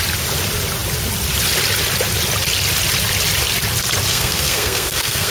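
Small sea waves washing onto the shore in soft surges every second or two, over a steady low rumble.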